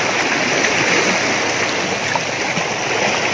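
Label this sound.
waves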